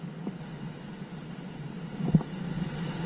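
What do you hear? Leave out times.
Ocean surf breaking on a rocky shore: a steady rush of waves with a few sharp thumps.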